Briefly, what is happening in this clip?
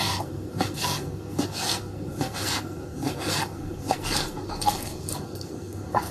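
Kitchen knife slicing raw chicken breast into strips on a cutting board: faint, irregular cuts and light taps of the blade on the board, coming in small clusters.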